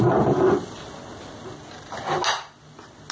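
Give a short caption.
A metal can of tuna being opened and emptied.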